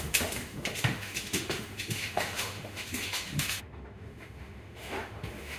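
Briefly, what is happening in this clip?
A pit bull scrambling about with a large plush toy: many quick clicks and knocks of claws and paws on a hardwood floor, with rustles and thumps.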